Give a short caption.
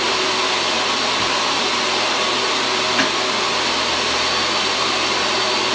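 Table saw running and cutting through a wooden panel.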